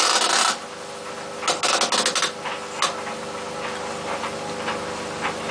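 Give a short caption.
White Knight CL432WV tumble dryer starting a low-heat cycle.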